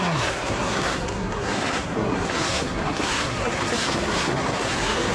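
Shallow seawater sloshing and splashing around the legs of someone wading toward shore, in soft surges about twice a second.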